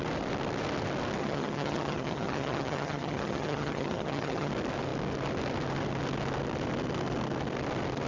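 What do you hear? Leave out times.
Airflow rushing loudly over the onboard camera of a model glider in flight, under a steady low hum that drops out briefly a couple of times.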